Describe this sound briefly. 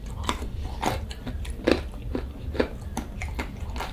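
A person chewing food close to the microphone.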